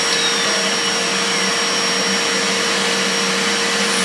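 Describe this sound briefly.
Spindle of a home-built CNC milling machine cutting steel with an end mill.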